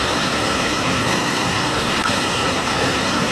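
Steady rush of a fast-flowing river, with a single sharp click a little past halfway.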